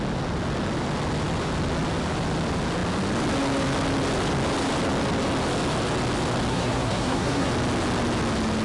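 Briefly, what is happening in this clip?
Motor and propeller of an Extreme Flight Edge 540T 48-inch RC aerobatic plane in flight, heard from an on-board camera under heavy wind rush on the microphone.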